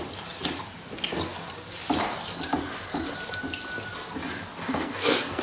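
Wet mukbang eating sounds: lip-smacking and chewing of dal bhat eaten by hand, with fingers squishing and mixing the rice on metal plates. Short, irregular, wet clicks throughout, the loudest about five seconds in.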